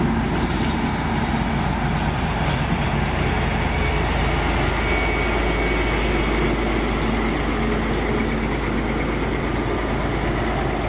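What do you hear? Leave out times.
SU46 diesel locomotive arriving with a passenger train: a steady, loud diesel engine hum that grows louder as it draws near and runs alongside.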